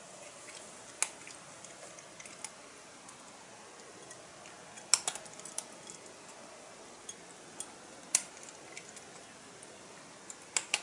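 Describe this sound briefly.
Domestic cat crunching dry kibble from a bowl.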